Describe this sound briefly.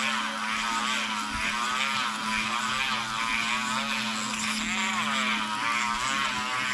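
Small electric power tool's motor running as it cleans up the cut edge of a hole punched in a .999 silver coin. Its pitch wavers while it is pressed against the metal.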